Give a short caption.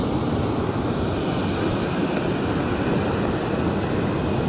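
Steady rushing wind noise on the handlebar-mounted camera's microphone as a mountain bike is ridden along.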